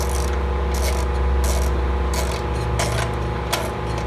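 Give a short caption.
Ratchet and socket clicking in short spells and metal tapping as bolts are backed out of a Predator 212cc engine's housing, over a steady low hum.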